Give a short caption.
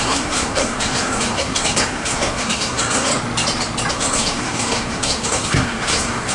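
A mechanical clock ticking steadily.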